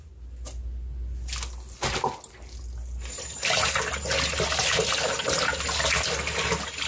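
Tap water running into a sink basin while hands swish and rinse trimmed butterbur leaves, splashing. The water comes in loudly a little before halfway; before that there is only quieter handling and one sharp knock.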